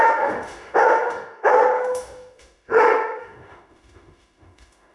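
Yellow Labrador retriever barking four times in about three seconds, loud and sharp.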